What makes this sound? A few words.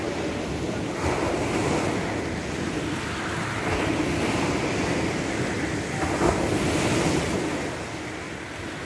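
sea waves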